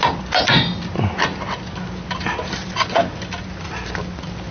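Brake spring pliers clinking against a steel brake-shoe return spring and shoe hardware on a drum brake as the spring is worked toward its post. A handful of sharp metallic clicks come in close pairs, one near the start and another about three seconds in.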